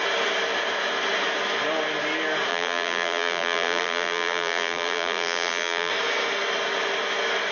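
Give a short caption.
Vacuum cleaner running loudly and steadily, sucking leftover glass fragments from a burst bulb out of the crevices inside a lighting fixture.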